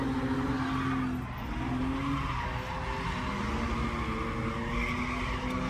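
BMW engines revving hard during tandem drifting, with tyres skidding and squealing, heard from inside the cabin of one of the cars. The revs drop briefly about one and a half seconds in, then climb again.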